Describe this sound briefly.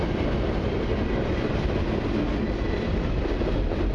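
Freight cars of a long CN mixed and autorack train rolling past steadily, their steel wheels clacking over the rail joints in a continuous rumble.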